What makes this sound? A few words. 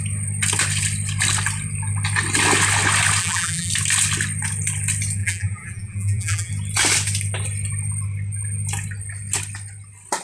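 running water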